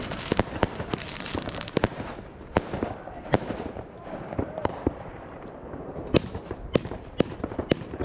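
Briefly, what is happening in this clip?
New Year's Eve fireworks going off in a dense barrage: rapid bangs and crackling from shells bursting overhead.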